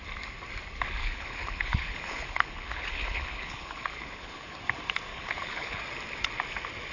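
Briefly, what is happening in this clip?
Shallow rocky creek rapids rushing steadily over rocks.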